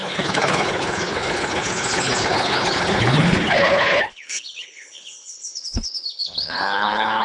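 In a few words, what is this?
tractor engine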